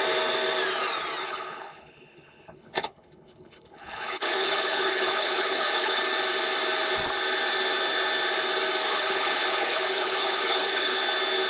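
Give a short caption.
Pratt & Whitney metal lathe running with its chuck spinning bar stock, a steady whine of motor and gearing.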